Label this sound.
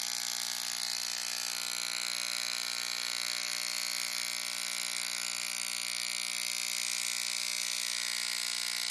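massager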